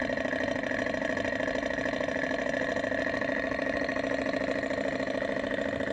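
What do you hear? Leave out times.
Model thermoacoustic (lag) engine running steadily, its piston working in a glass cylinder and turning a small metal flywheel, giving an even hum of several pitches at once.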